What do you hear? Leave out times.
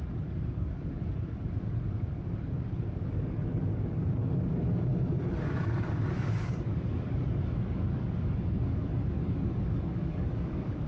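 Car wash dryer blowers and tunnel machinery heard through the car's closed cabin.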